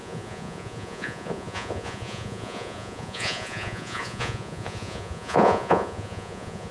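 Milk being poured, trickling from a plastic jug into a glass measuring cup and from the cup into a plastic mixing bowl. A little past halfway come two sharp knocks of the containers on the countertop.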